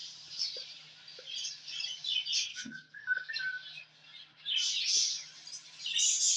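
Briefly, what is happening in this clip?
Budgerigars in a clay pot nest, chicks and an adult, calling at close range in loud, harsh bursts of chattering and squawks.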